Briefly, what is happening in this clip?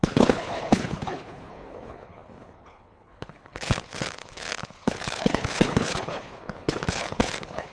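Class C consumer fireworks going off.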